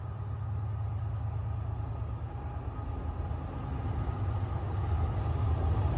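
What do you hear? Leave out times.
Freight train with CSX diesel-electric locomotives approaching: a low diesel drone that grows steadily louder.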